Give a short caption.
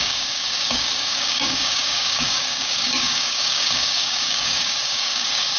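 Shredded bellflower root (doraji) sizzling as it is stir-fried in a pan, tossed with two wooden spatulas that scrape and knock against the pan now and then.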